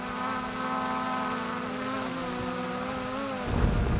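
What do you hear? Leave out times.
Xiaomi quadcopter drone's motors and propellers buzzing steadily in flight.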